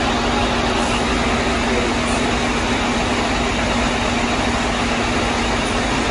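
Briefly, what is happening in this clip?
V/Line coaches' diesel engines idling with a steady hum.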